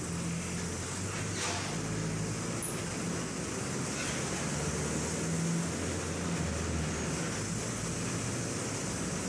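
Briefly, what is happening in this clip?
Mercedes-Benz OM-924 LA four-cylinder inline turbodiesel of an OF-1722M city bus, running steadily under way, heard from inside the bus. Its low engine note shifts in pitch a few times.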